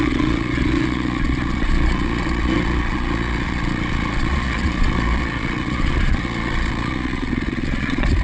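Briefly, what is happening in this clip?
2005 Honda CRF450's single-cylinder four-stroke dirt bike engine running as it is ridden along a rough trail, heard close from a camera mounted on the bike. The revs rise in a few short bursts, with knocks and clatter from the bike over the uneven ground.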